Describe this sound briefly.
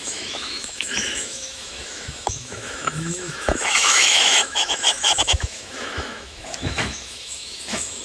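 Wild birds chirping and calling in tropical woodland, many short high notes.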